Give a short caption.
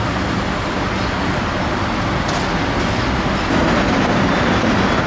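Construction-site noise of heavy diesel machinery running, with traffic noise under it.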